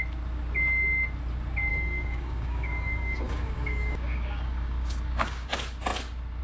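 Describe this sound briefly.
Heavy truck's diesel engine running steadily under load as a crane holds a framed wall, with occasional sharp knocks from work on the framing.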